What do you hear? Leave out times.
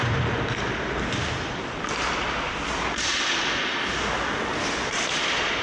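Hockey game in play: a steady wash of rink noise with several sharp clacks and thuds of sticks, puck and boards.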